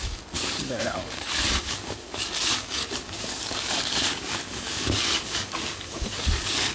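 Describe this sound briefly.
Plastic courier mailer rustling and crinkling in bursts as a blanket in a fabric carry bag is dragged out of it, with the fabric bag scuffing and rubbing as it is handled.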